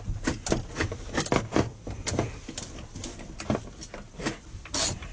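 Hand ratchet clicking in quick runs as it loosens a seat-belt mounting bolt, with a few sharper metallic clinks near the end.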